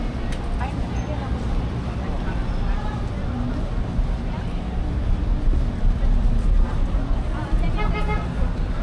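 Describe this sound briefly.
Busy outdoor market street ambience: background voices of shoppers and vendors over a steady low traffic rumble.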